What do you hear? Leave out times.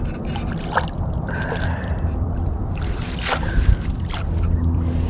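Choppy lake water sloshing and lapping right at the camera, with several sharp splashes from a hooked carp thrashing at the surface close by.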